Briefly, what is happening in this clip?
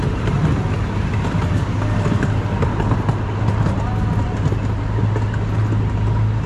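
Miniature park train running steadily, heard from an open passenger car: a continuous low engine hum with rolling noise from the wheels on the track.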